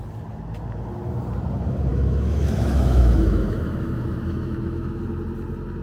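A motor vehicle drives past on the road, with a low engine rumble. It grows louder to a peak about three seconds in, then fades away.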